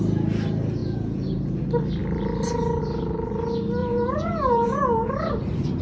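A dog whining. First a long steady note, then about three and a half seconds in, a wavering whine that rises and falls several times.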